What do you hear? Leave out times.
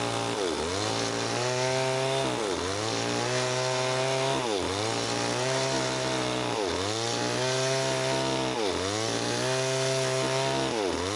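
Stihl MS 381 two-stroke chainsaw ripping lengthwise through a meranti log at full throttle under load.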